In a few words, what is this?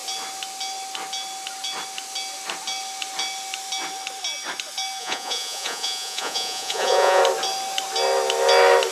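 steam locomotive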